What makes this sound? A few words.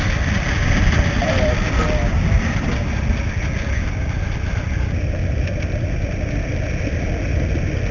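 steam locomotive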